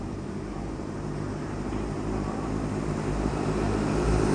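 Motor vehicle engines running steadily, getting louder toward the end as the vehicles approach.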